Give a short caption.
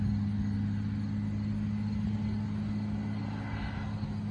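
Combine harvester running while harvesting corn.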